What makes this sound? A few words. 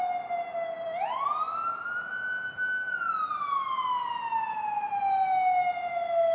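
siren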